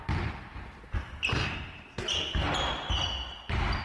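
A basketball being dribbled on an indoor court, about seven bounces, each echoing in the hall, with short high squeaks of sneakers on the floor between them.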